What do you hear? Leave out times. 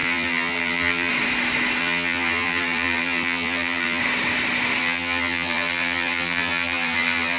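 Countertop blender running steadily on low, blending a tomato vinaigrette while oil is added through the lid to emulsify it.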